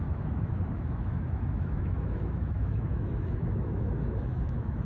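Steady low rumble of background noise, with a few faint clicks near the end.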